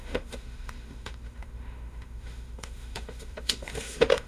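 Pages of an album photo book being turned and handled: scattered light paper clicks and rustles, with a denser cluster of them near the end.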